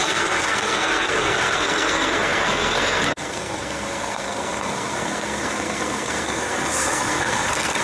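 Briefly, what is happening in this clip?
Heavy diesel trucks running as they drive slowly past.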